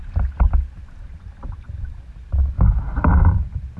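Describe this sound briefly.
Canoe being paddled.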